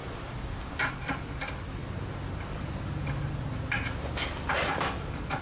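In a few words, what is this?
parts handling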